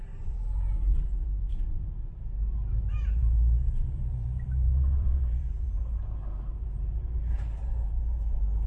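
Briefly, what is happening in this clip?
Inside a moving London bus: steady low engine rumble and road noise, with scattered knocks and a short hiss late on.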